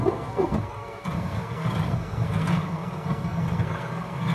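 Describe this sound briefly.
Lex 1000 optical lens edger running its cutting cycle on a polycarbonate lens: a steady machine hum with a low rumble that rises and falls as the lens turns against the cutting wheel.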